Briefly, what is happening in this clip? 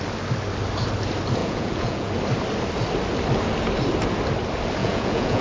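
Motorboat running through rough water: a steady low engine drone over the wash of waves and spray, with wind on the microphone.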